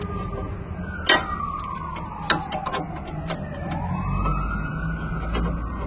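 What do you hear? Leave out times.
A siren wails in slow falling and rising sweeps.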